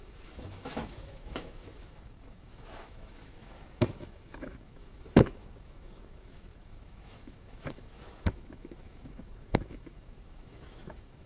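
Painting work in a quiet room: faint scratching with a few sharp taps, such as a brush or tool knocking on the canvas or palette, the loudest about halfway through.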